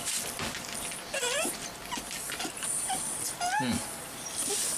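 A dog whimpering: two short whining cries that slide in pitch, one about one and a half seconds in and a longer one near four seconds.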